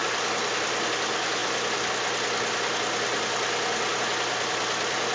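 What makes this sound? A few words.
car engine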